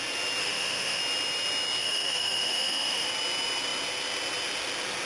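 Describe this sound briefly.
Jet airliner engines running: a steady, dense noise with faint whining tones that glide up and down.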